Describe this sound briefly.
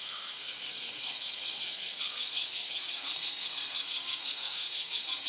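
A chorus of cicadas.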